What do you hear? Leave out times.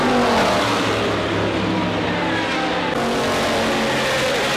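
A pack of GT race cars passing at racing speed, several engines at once, their pitch sweeping up and down through gear changes as car after car goes by.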